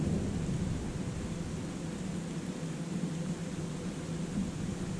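Thunder rumbling low during a thunderstorm, loudest at the very start, over a steady hiss of rain.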